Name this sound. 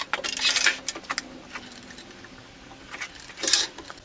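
wood lathe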